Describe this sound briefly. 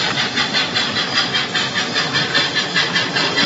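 O gauge model train running on its track: a fast, even rattle of the wagon wheels mixed with the steam chuffing of an ESU LokSound DCC decoder playing an LBSC Terrier tank engine sound.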